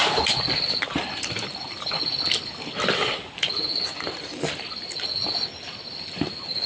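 A cricket chirping in repeated pulsing trains, with scattered soft clicks and smacks of eating with the hands.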